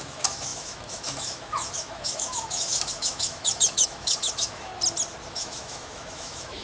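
Quick, sharp scraping strokes of a hand tool worked across a rubber mud flap mounted as a motorcycle engine guard, several strokes a second, loudest about halfway through and stopping shortly before the end.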